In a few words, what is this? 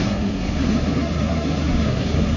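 race car engine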